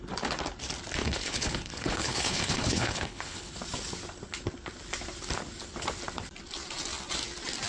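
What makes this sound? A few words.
plastic bag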